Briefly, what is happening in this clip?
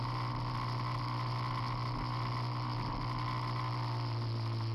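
Peugeot Jetforce Compressor scooter's supercharged engine running loud at steady high revs.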